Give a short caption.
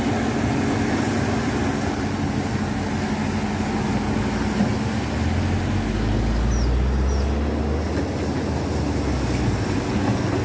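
Diesel engine of a Hitachi Zaxis 210F amphibious excavator running steadily while the machine works and travels on its pontoon tracks.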